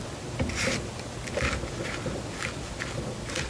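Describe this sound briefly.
Hands handling paper and card pieces.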